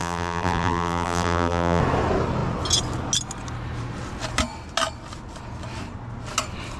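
Threaded black steel pipe sections knocking and clinking together as they are gathered up, a handful of sharp metallic knocks with the loudest, ringing one about four and a half seconds in, over a steady low rumble.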